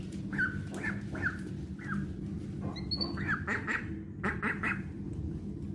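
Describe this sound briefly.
Young duck calling in short, sharp calls: four spaced calls.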